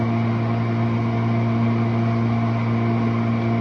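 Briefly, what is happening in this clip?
Jenn-Air dishwasher running a rinse-only cycle: a steady hum from its wash pump motor.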